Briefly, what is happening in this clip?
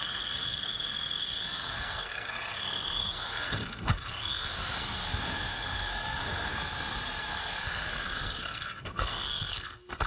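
Electric RC buggy (Redcat Cyclone XB10) heard from on board while driving on a carpet track: the electric motor and gear drive whine, rising and falling over and over with the throttle, over a steady hiss of tyres on carpet.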